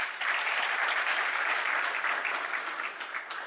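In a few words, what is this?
applause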